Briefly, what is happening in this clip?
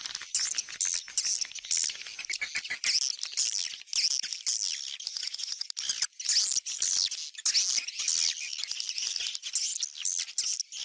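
Swiftlet lure recording: a dense, continuous chorus of rapid chirps and twitters from many swiftlets, played to draw swiftlets in to nest.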